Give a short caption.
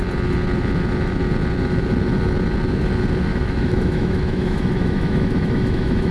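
Yamaha R15 V3's 155 cc single-cylinder engine held at high revs at a top-end cruise of about 130 km/h, its note steady in pitch, under heavy wind and road rush on the rider's camera.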